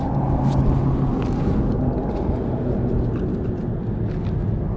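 Steady low rumble of road traffic, with a few faint clicks and rustles of handling.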